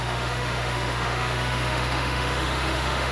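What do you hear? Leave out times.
Rotax 912iS fuel-injected flat-four aircraft engine with propeller, started for the first time.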